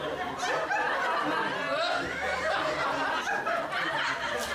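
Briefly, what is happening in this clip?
People laughing and chuckling, with snatches of talk mixed in.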